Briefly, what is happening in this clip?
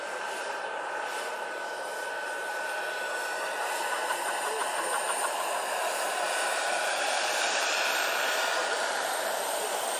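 Turbine engine of a 1/5-scale radio-controlled Kamov Ka-32 helicopter with coaxial rotors, running in flight: a steady high whine over a rush of rotor and exhaust noise.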